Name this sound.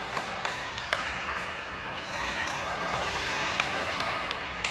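ice skates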